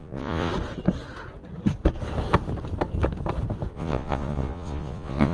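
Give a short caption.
A cloth towel rubbing and dabbing against the inside of a pickup's rear sliding window glass, with irregular light taps and scrapes, over rain tapping on the truck cab.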